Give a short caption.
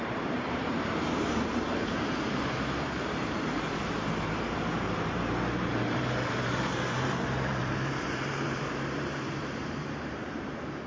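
Road traffic noise: a motor vehicle's engine hum and rushing noise that swell, ease off and swell again.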